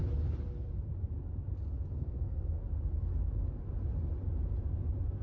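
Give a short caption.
Road noise inside a moving vehicle's cabin: a steady low drone of engine and tyres with a hiss on top.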